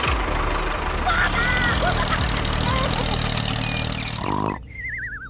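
A tractor engine running steadily, with a few short squeaky voice-like chirps over it. The engine cuts off about four and a half seconds in, and a falling, warbling whistle follows.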